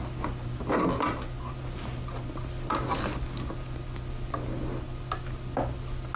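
Scattered light clicks and taps of a chrome frame cover being handled, lined up and pressed against a motorcycle frame, with the two sharpest knocks about one and three seconds in.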